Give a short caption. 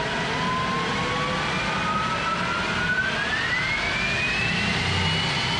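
Ford F-150 Lightning's dual electric drive motors whining over tyre and dyno-roller rumble during a run on a four-wheel chassis dyno.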